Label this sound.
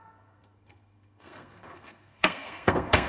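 carpenter's square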